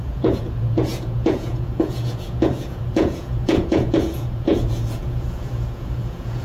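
Chalk writing on a chalkboard: a quick run of about ten short, sharp taps and scrapes as a word is written, stopping about four and a half seconds in.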